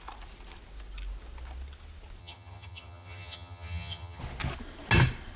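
Hands working over a motorcycle engine crankcase half as a gasket is fitted: scattered small clicks and taps of parts and fingers, with one sharp knock about four and a half seconds in, the loudest sound.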